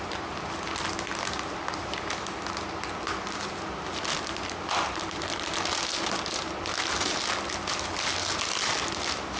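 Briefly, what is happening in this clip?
Thick clear plastic bag crinkling and crackling in irregular handfuls as it is pulled off a new automatic transmission.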